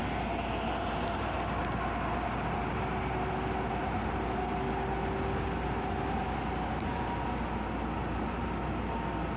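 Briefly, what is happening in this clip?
Los Angeles Metro light rail train pulling out of an underground station and running through the tunnel, heard from the front of the car. The running noise grows louder as it picks up speed.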